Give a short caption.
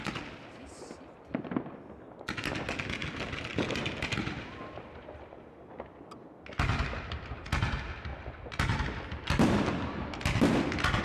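Fireworks going off.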